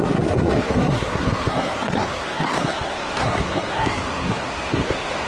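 Rustling handling noise close to the microphone at first, then a steady hiss with a few sharp clicks.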